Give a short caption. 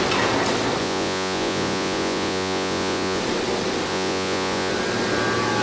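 Y83-300 hydraulic briquetting press running: a steady machine hum under a loud, even noise.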